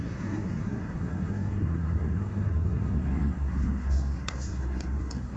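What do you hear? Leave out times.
Homemade can stove burning with a steady low rumble.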